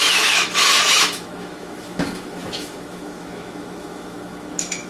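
Cordless drill driving a screw into a plastic bearing block. It runs in two short spells, with a brief dip between them, and stops about a second and a quarter in. After that come a few light clicks and knocks as the part and hardware are handled.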